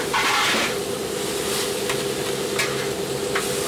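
Gopchang and vegetables sizzling on a hot flat iron griddle while a metal scraper-spatula scrapes and knocks against the griddle several times. The longest, loudest scrape comes just under half a second in, and a steady hum runs underneath.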